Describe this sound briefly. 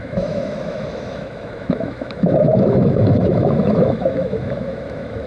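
Scuba breathing through a regulator, heard underwater.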